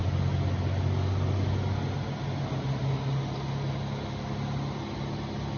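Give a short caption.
Cummins 855 Big Cam 14-litre six-cylinder diesel running steadily on an engine dynamometer, fuelled on straight diesel.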